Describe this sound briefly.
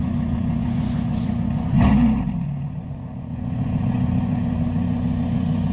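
An exotic car's engine idling steadily.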